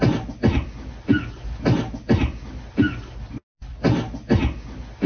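A young man's fit of repeated harsh coughs, about nine in a row, muffled into his sleeve. The coughing is brought on by the fiery hot sauce of the spicy food he has just eaten.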